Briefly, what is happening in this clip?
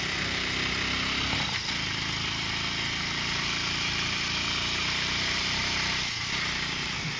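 Motorcycle engine running steadily under way, with the rush of wind and road noise.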